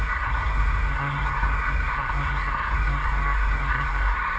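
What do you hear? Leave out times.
Open-cockpit biplane's piston engine idling steadily.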